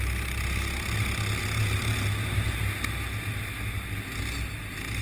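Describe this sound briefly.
Go-kart engine running at speed, its note rising and falling as the kart accelerates and lifts through the corners, heard from a camera mounted on the kart with a heavy low rumble under it.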